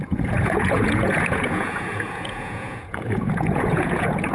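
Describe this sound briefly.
Scuba diver breathing through a regulator underwater.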